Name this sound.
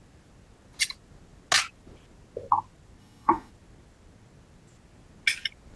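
clicks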